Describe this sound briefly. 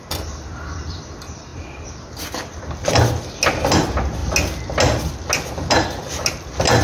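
Iron wire cutting machine running: a low hum.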